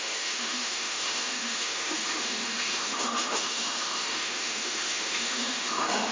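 Bathroom sink tap running steadily into the basin, turned off near the end, as water is run to start a wet shave.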